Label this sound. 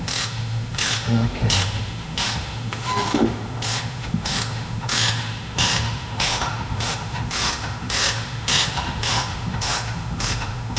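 ratchet wrench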